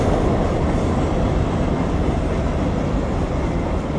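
Freight train cars rolling past: a steady rumble and rattle of steel wheels on the rails.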